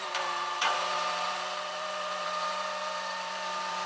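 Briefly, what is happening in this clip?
Flatbed tow truck running, a steady hum whose pitch dips and rises a little a couple of times, with light metallic clicks and knocks of chain and tie-down hardware.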